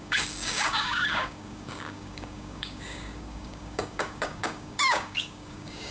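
Pet budgerigar chattering close to the microphone: a scratchy burst about half a second in, a quick run of five sharp clicks a little past the middle, then a short loud chirp.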